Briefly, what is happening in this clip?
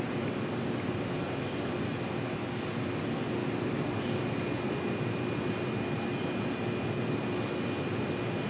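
Steady rushing and humming of electric trains at a platform: a JR West 227 series 'Red Wing' EMU pulls away while a yellow EMU stands close by, its on-board equipment giving a constant whine.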